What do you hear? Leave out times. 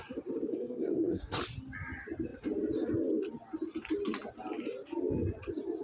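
A flock of domestic teddy pigeons cooing, with overlapping low, pulsing coos through most of the stretch.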